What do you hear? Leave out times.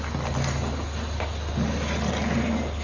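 Long steel ladle stirring a thin gram-flour and yogurt kadhi mixture in a steel cooking pot, knocking and scraping against the pot's side a few times over a steady low hum.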